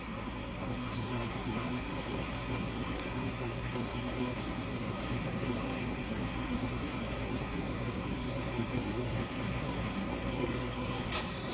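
Newly replaced inducer draft motor of a Magic-Pak gas furnace running with a steady hum, the pressure switch already closed. Near the end the gas burners light with a sudden hiss that carries on.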